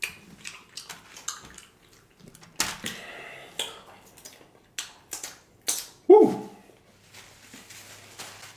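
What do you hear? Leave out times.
Close-miked chewing and lip-smacking of someone eating a bone-in ribeye steak by hand: a string of irregular wet clicks and smacks.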